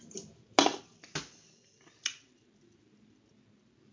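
A drink taken from a glass, then the glass handled and set down: a sharp clink a little under a second in, a duller knock about half a second later, and a lighter click past the middle.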